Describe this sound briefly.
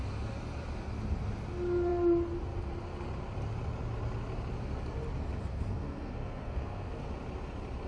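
Street traffic at an intersection: a steady rumble of passing vehicles.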